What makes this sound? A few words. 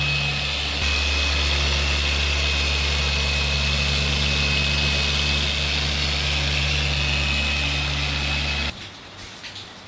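car polisher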